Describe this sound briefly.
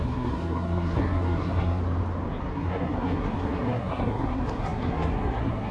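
Busy city street ambience.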